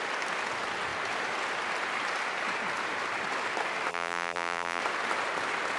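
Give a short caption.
A large concert-hall audience applauding.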